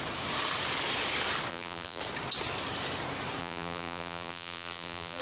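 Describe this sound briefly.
Rustling and scratching in the tree branches, in uneven swells.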